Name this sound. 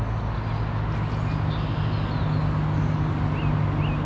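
engine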